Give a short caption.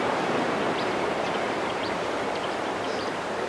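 Small surf washing steadily on a sandy beach.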